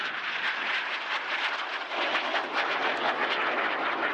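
Jet engine noise from an Aermacchi MB-339 display jet flying past overhead: a loud, steady rushing sound that grows fuller about two seconds in.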